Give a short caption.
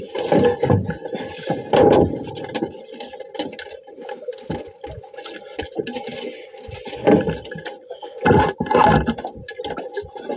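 Fishing line being worked by hand over the side of a small outrigger boat: scattered knocks and thuds against the hull.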